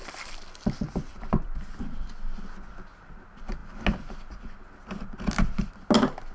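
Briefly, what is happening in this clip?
Rustling, scraping and tearing of a small cardboard card box being cut open with a small knife and its lid lifted, with a few scattered sharp knocks.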